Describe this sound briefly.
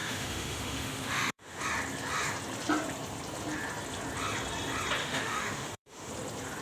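Chicken curry gravy boiling in a pot: a steady bubbling hiss, with short calls now and then in the background.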